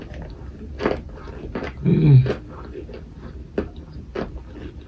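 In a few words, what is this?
chewing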